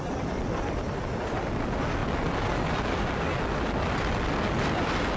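Loud, steady wind rush buffeting the microphone while riding a motorcycle at speed, with the vehicle's running noise underneath.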